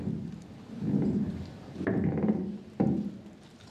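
Low, muffled thumps and rumbling, starting suddenly about once a second.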